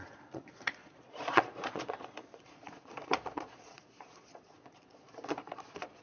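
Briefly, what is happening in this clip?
Intermittent clunks, clicks and scrapes of a car battery being set down in its tray and its cable and hold-down hardware being handled in the engine bay.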